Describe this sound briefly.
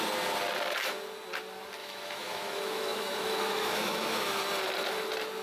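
Upright vacuum cleaner running with its brushroll over a rug.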